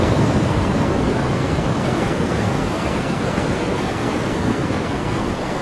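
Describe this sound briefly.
Ocean surf washing onto the shore: a steady rushing noise that swells and eases slowly.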